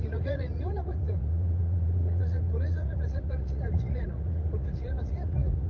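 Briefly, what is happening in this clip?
Steady low drone of a car's engine and tyres heard from inside the cabin while driving at highway speed.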